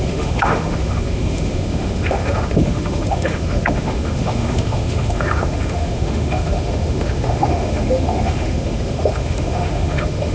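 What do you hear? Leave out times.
Steady low rumble of wind and sea around a small bangka fishing boat, with scattered faint knocks and clicks.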